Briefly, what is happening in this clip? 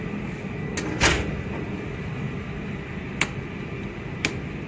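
Steady hum of shipboard machinery and ventilation with a thin, steady high whine, broken by sharp clicks and knocks.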